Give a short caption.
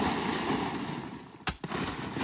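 Digging tool working wet earth by hand at a spring.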